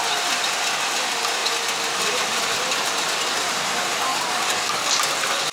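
Steady rain falling, heard through an open window as an even hiss.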